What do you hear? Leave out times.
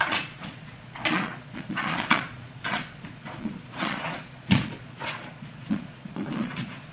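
An ice cube knocking and skidding across a hardwood floor as a puppy bats it with its paws, with paws scrabbling on the wood.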